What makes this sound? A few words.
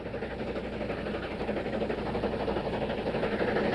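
steam train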